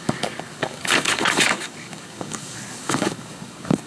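Handling sounds of a picture book being moved about and opened: scattered rustles and clicks of pages and cover, with a sharp knock near the end.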